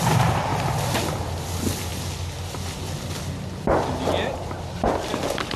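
Two distant shotgun shots, the first about three and a half seconds in and the louder, the second about a second later.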